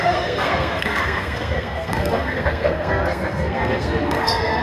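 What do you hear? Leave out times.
Voices chattering and calling, echoing in a large gym, with scattered sharp pops of pickleball paddles striking the plastic ball and the ball bouncing on the hardwood court.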